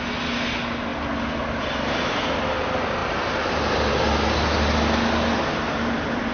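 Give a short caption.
Street traffic.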